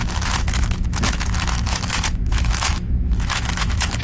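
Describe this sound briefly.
Gan 12 Maglev 3x3 speed cube being turned very fast.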